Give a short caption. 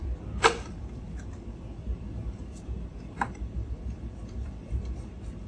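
Light clicks and taps of a metal lens board with a 90 mm lens being fitted into the wooden front standard of a large-format camera.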